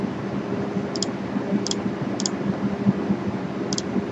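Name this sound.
computer mouse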